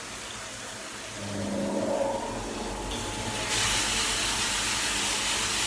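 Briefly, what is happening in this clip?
Water gushing through a diesel particulate filter in a cleaning machine and splashing onto a metal grate.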